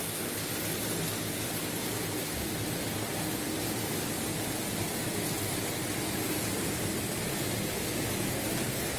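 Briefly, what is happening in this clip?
Märklin H0 model train running on the layout: the locomotive's motor and the wheels on the rails give a steady running noise with a low hum.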